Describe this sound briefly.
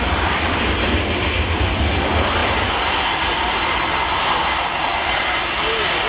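Jet airliner engine noise.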